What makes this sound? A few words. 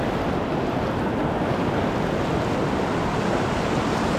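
river rapids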